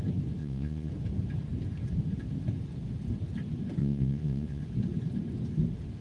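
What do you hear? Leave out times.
Thunder over steady rain.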